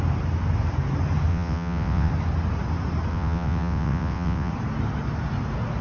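Steady low rumble of road traffic, with faint engine hum in it.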